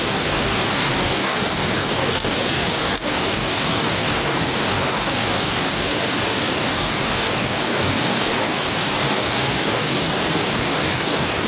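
Waterfall rushing: a steady, loud roar of falling water, with two momentary dips about two and a half seconds in.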